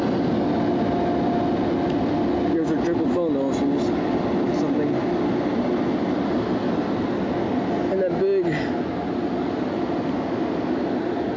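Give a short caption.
PDQ LaserWash 360 car wash dryer blowing air over the car from its overhead gantry, heard from inside the car.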